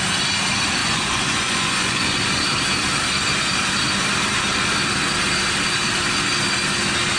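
Single-phase 250 concrete floor grinder running steadily under load as it grinds a concrete floor: a constant rushing noise with a steady high whine and a lower hum.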